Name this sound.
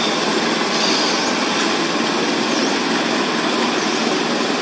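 ambience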